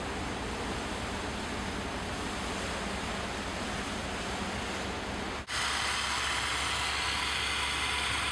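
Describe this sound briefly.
Tugboat's engine running with steady wind and water noise.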